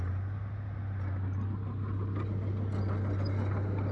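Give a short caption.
Heavy diesel earthmoving machine engine running steadily with a deep drone.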